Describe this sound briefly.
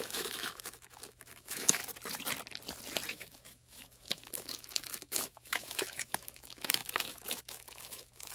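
Hands squeezing and working slime close to the microphone, making irregular sticky squishes and small pops in uneven clusters.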